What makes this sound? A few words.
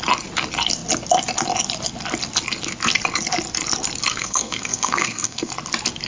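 eating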